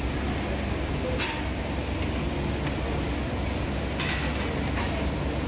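Meat sizzling on a tabletop Korean barbecue grill over a steady low rumble, with a couple of light clicks about one and three and a half seconds in.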